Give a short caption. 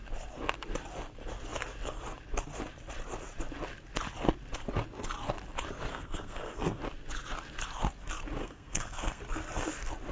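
Close-up crunching and chewing: a crumbly white flaky slab being bitten.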